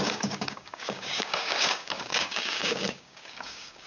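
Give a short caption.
Paper rustling and crinkling in irregular crackles as an envelope is opened and the letter inside is pulled out and unfolded.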